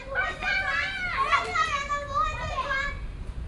鳳雛公園, Da’an Dist. - Children in playground
Children in playground, Traffic Sound, in the Park
Sony PCM D50+ Soundman OKM II